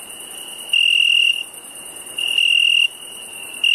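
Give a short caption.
A cricket chirping.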